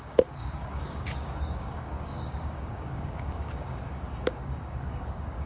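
Outdoor garden ambience: a steady low rumble, a few sharp clicks, the loudest about half a second in, and faint high chirps in the first half.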